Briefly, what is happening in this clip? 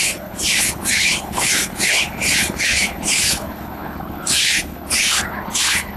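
Hand brush scrubbing dirt off the bark of a log.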